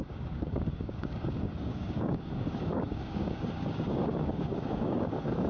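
Gusty wind buffeting the microphone, with the outboard motor of a small cabin boat running at speed faintly beneath it.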